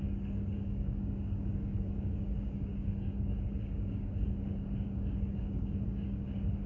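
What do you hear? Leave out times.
Steady low rumble of a container ship under way, with a constant machinery hum on one pitch.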